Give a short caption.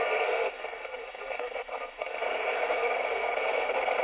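Hiss and static from an FM radio receiver on the 27 MHz band, heard between transmissions with no voice on the channel.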